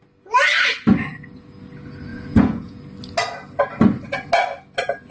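A metal cooking pot and dishes clanking as a toddler handles them in a kitchen sink: about seven separate knocks and clanks spread over several seconds. A short high voice sound comes just before the first clank.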